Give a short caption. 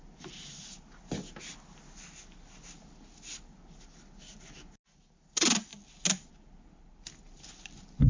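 Masking tape being pulled and torn off in short, sharp rips while strips are laid over a meat grinder's hopper.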